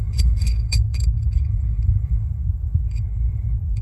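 Chrome deep socket and extension from a 3/8-drive set clinking together as they are handled and fitted, several light metal clinks in the first second or so and two more later, over a steady low rumble.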